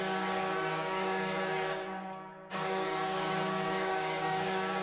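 Detroit Red Wings hockey goal horn blowing in long, loud blasts: one cuts off about two seconds in and fades, then the horn sounds again under a second later.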